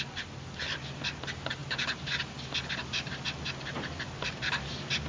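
Felt-tip marker writing on paper: a run of short scratchy strokes, several a second, as letters are written out. A faint steady low hum runs underneath.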